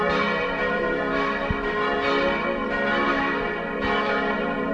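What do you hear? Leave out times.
Several church bells ringing together in a steady peal, their strokes overlapping.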